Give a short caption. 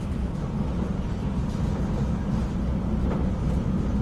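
Tram running along its track: a steady low rumble of wheels and running gear that grows gradually louder.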